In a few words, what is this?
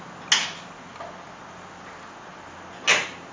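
relay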